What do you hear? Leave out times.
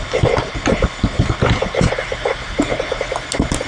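Computer keyboard typing.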